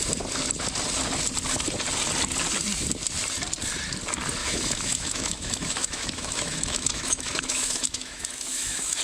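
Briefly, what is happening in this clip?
Mountain bike riding along a rough dirt trail: wind buffeting the camera's microphone.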